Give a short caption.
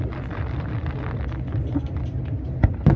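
Fireworks exploding.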